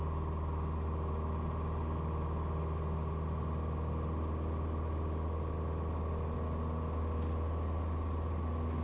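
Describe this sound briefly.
Single-engine propeller airplane's piston engine heard from inside the cabin, going to full power for the takeoff roll.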